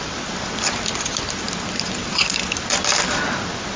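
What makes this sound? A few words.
colored pencil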